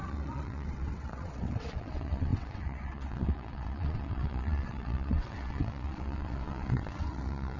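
Fuel delivery truck's engine running steadily with a low rumble while it refuels a car, with a few short knocks.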